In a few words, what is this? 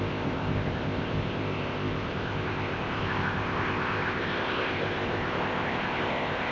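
jet engine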